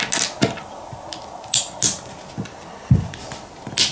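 Small plastic Lego pieces being handled and pressed together, giving a scattered series of short sharp clicks, with a duller knock about three seconds in.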